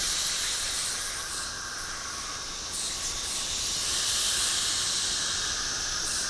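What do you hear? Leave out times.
A chorus of human voices imitating insects.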